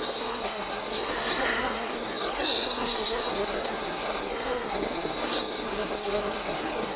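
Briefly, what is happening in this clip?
Small birds chirping and tweeting in short, scattered calls throughout, over a steady background hum.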